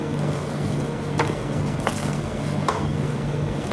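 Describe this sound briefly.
Clear plastic film crinkling and a cardboard candy-cane box being opened by hand, with scattered sharp crackles.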